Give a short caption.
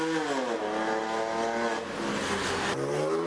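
BMW Z4 with an aftermarket exhaust accelerating hard.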